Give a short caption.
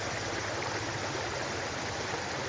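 A stream running with a steady, even rush of water.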